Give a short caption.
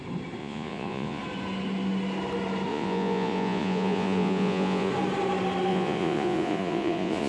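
Metro de Madrid 7000-series train pulling into the platform.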